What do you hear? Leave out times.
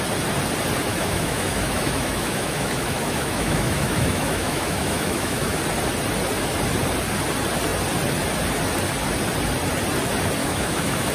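Heavy rain falling steadily, a dense even hiss.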